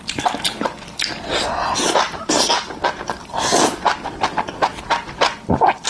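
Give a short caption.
A person slurping and chewing spicy enoki mushrooms close to a clip-on microphone: a run of noisy slurps with many sharp mouth clicks and smacks between them.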